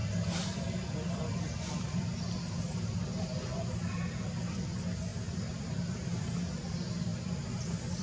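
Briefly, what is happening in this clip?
A steady low rumble like an idling motor engine, with faint human voices over it.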